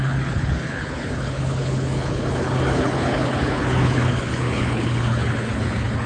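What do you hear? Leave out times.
An engine running steadily.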